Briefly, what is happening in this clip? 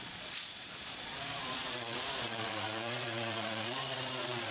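Wood-Mizer WB2000 wide band sawmill running, with a steady hiss of sawing.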